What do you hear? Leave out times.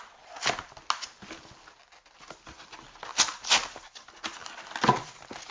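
Cardboard packaging and plastic film being handled and torn open: irregular rustling, tearing and crinkling as two frozen baguettes are taken out of their box and unwrapped, with scattered knocks against a plate.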